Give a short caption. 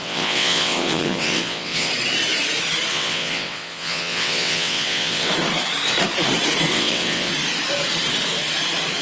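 Two radio-controlled monster trucks racing flat out on a concrete floor. Their motors and gears give a high whine that rises and falls with the throttle, over a steady rush of tyre and drivetrain noise.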